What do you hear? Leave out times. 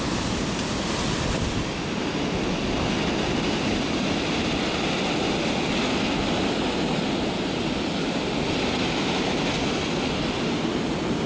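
River water pouring over a low-head dam and churning in the whitewater below, a steady rushing noise.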